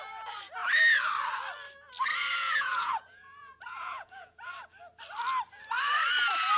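A woman screaming in terror, several long high screams broken by short pauses.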